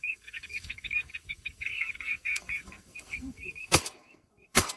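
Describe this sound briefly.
A flock of ducks calling in many rapid, high, wavering notes.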